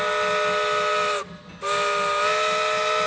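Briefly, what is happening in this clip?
Steam locomotive working a passenger train, its exhaust chuffing in a steady beat that grows louder as it approaches.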